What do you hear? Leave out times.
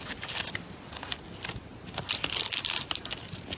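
A metallic foil crinkle ball toy crinkling in irregular bursts as a kitten bats, grabs and bites at it.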